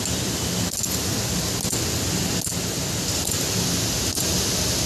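Sharp, irregular clicks, often in pairs, about one a second, over a steady faint background hiss.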